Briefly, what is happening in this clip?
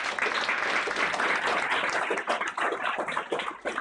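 A crowd applauding: dense, loud clapping from many hands.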